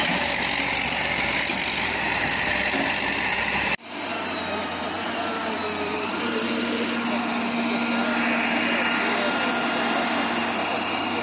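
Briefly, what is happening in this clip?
Diesel engines of Massey Ferguson tractors and an excavator running steadily.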